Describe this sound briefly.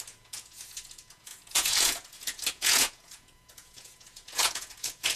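Plastic wrapper of a trading card pack being crinkled and torn open, in several short, faint bursts.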